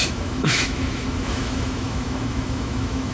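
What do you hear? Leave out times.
A pause in guitar playing: a few breaths and sniffs through the nose.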